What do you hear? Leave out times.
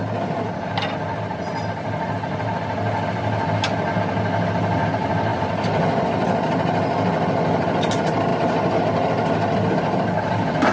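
Scattered sharp metal clicks and taps from a lathe's four-jaw chuck as the jaws are tightened with a chuck key and the work is trued against a dial indicator, over a steady mechanical hum.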